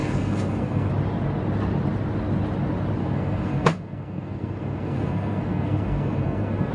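Steady hiss and hum at a flat griddle where dosa batter is cooking. One sharp click comes about four seconds in, after which the sound briefly drops and then builds back.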